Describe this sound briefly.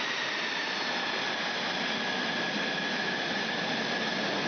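F-16 fighter jet engine running on the ground, a steady high whine over a rushing noise.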